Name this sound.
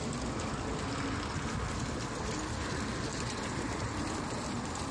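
pigeons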